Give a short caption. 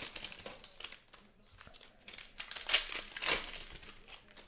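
Foil trading-card pack wrappers crinkling and tearing as Panini Prizm football packs are ripped open by hand.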